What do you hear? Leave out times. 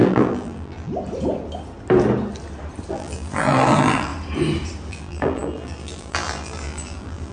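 Eating and drinking at a table: glass water mugs clinking and being set down, gulps and mouth sounds.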